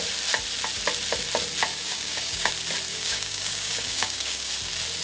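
Leftover rice and scrambled eggs frying in a buttered pan: a steady sizzle, with irregular clicks and scrapes of a utensil stirring against the pan.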